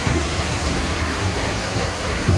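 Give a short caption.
Waterfall and rushing river water.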